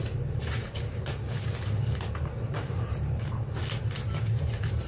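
A sheet of white paper rustling and crinkling as it is folded and pressed flat by hand, in a string of short, uneven scrapes over a low steady hum.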